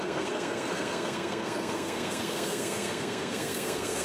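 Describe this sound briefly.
A CSX freight train's cars rolling past at a grade crossing: a loud, steady rumble and clatter of steel wheels over the rail, with faint high wheel squeals at times.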